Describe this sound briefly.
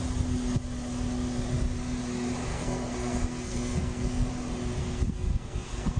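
Water jetpack's floating engine-driven pump unit running steadily.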